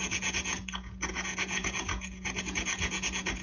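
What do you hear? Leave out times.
Abrasive stilt mark stone, rough side, scraping in quick repeated strokes against a stilt mark on the glazed base of a stoneware dish, grinding the sharp kiln-stilt burr smooth.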